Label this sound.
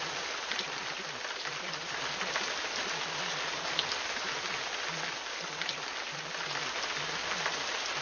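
rain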